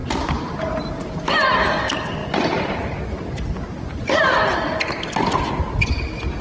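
Tennis rally: rackets strike the ball about once a second. On every other shot a player lets out a short vocal cry that falls in pitch.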